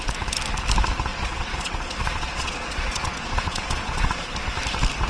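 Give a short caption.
Mountain bike ridden over a rutted, sandy dirt track. The bike and its mounted camera keep up a continual rattling and clicking over the bumps.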